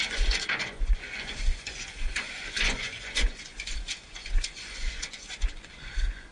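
Footsteps of a person carrying a canoe overhead on a trail, about two steps a second. The canoe and its yoke click and creak in time with the steps.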